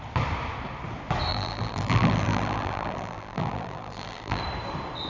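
A basketball bouncing on a hardwood gym floor: about six irregularly spaced thuds that echo in the hall, mixed with a few short, high squeaks of sneakers on the court.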